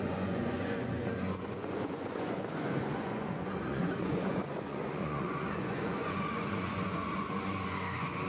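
A stunt car's engine running hard with its tyres squealing as it slides across the arena floor; a high squeal grows stronger over the second half.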